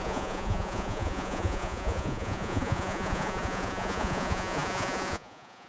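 Loud, rushing wind and surf noise on a camera microphone skimming low over breaking waves. It cuts off suddenly about four and a half seconds in, leaving quieter surf.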